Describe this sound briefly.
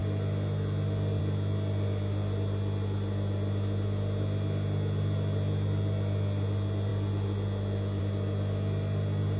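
Steady low electric motor hum with several fainter higher tones above it, unchanging throughout.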